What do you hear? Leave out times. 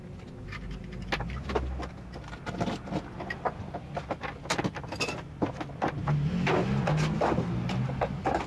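Handling of small plastic parts, hose and packaging on a wooden workbench.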